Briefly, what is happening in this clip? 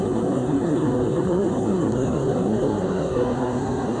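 Airflow rushing over the wing-mounted camera's microphone as an ultralight weight-shift trike glides in with its engine switched off; no engine is heard.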